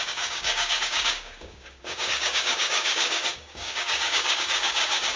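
Stiff brush scrubbing a leather Nike Air Force 1 sneaker with soapy water in fast back-and-forth strokes, in three bursts with short pauses between them.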